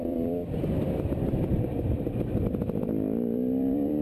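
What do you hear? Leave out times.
Dirt bike engine running under throttle, its pitch holding steady for stretches and climbing in quick rising sweeps several times as the revs rise.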